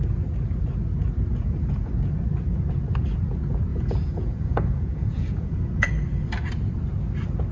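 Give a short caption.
Steady low background hum with scattered light clicks and taps as a screwdriver drives a bolt and plastic door trim is handled at a car door's armrest.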